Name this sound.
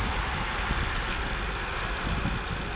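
wind noise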